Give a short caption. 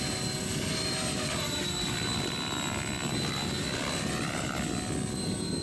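Align T-REX 700E electric RC helicopter spooling up.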